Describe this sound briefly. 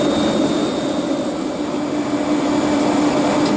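London Northwestern Class 350 Desiro electric multiple unit moving alongside the platform: a steady electric hum with a faint high whine from its traction and auxiliary equipment.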